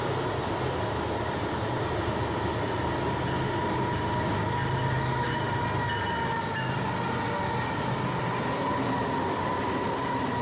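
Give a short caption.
Diesel locomotives of a BNSF double-stack freight train approaching and passing.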